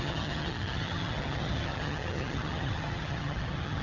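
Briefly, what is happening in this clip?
Articulated low-floor electric tram passing close, its drive giving steady whining tones over wheel-on-rail noise.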